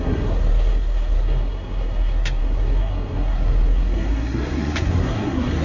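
Caterpillar 120K motor grader's diesel engine running, heard from inside the cab as a heavy, steady low rumble. A sharp click sounds about two seconds in.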